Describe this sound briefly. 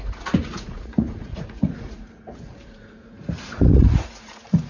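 Footsteps and movement of several people walking through a building.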